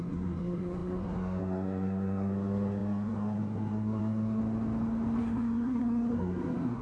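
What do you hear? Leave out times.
A straight-piped Honda VTEC four-cylinder with 2.5-inch exhaust piping, pulling hard under acceleration, heard from inside the cabin.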